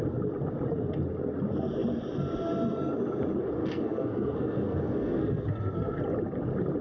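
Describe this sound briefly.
Underwater sound of scuba diving.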